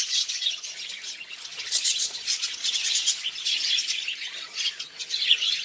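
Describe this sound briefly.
Budgerigars chirping and squawking without a break, a dense high-pitched chatter.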